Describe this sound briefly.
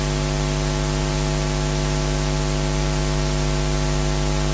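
Low, steady electrical hum with a faint hiss, unchanging throughout: mains hum in the audio line.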